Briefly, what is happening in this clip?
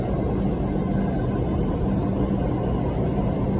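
New York City subway train on the move, heard from inside the car.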